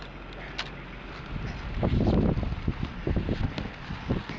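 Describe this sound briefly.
Wind buffeting the microphone outdoors over a steady low rumble.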